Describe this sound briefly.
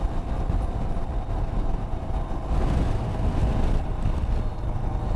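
Royal Enfield Himalayan's 411 cc single-cylinder engine running steadily as the motorcycle rides along, mixed with a constant rush of wind and road noise.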